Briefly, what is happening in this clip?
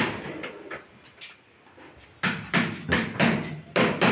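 Wooden cabinet drawers and shutters knocking as they are handled.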